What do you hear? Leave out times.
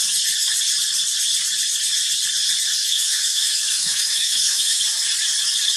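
Steady, high-pitched buzzing of insects, an even drone that does not let up.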